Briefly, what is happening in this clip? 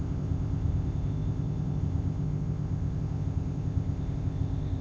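Cabin drone of a Dash 8-300 turboprop in cruise: a loud, steady low hum from the Pratt & Whitney Canada PW123 engines and propellers, with a rushing noise over it.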